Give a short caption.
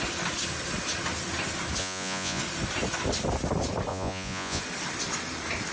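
Automatic board book binding machine running: steady mechanical noise under a regular clicking beat.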